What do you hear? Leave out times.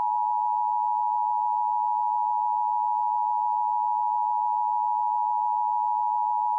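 Emergency Alert System attention tone: one loud, steady, unwavering alert tone held for about half a minute.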